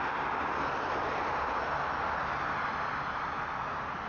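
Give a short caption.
Airbus A319 jet airliner's twin engines running at low thrust as it taxis and turns on the runway.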